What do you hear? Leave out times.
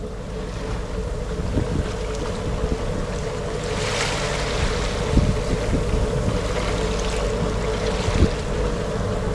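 A boat under way: a steady engine drone and rumble with water and wind on the microphone, and a few sharp knocks.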